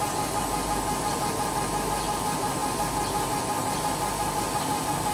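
Bodor 1309XU 150 W CO2 laser engraving machine running as it engraves glass on its rotary attachment: a steady mechanical hum with a fast-wavering whine over a hiss.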